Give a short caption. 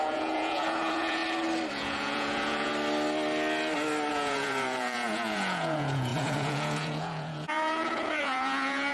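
Racing car engines at high revs, the pitch holding, stepping with gear changes and sweeping down as the cars slow. The sound breaks off and restarts abruptly a few times.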